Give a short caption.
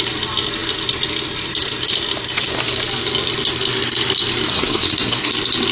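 Thin stream of water running from a bathroom faucet into a porcelain sink, a steady splash, with many small irregular clicks and splashes as a cat laps from the stream.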